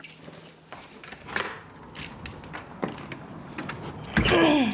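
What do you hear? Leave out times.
A bunch of keys jangling and clicking.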